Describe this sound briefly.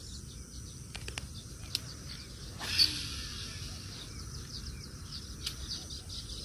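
Small birds chirping at scattered intervals over a steady low rumble.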